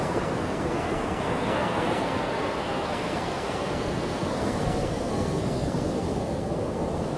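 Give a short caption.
Gentle surf breaking and washing up a flat sandy beach.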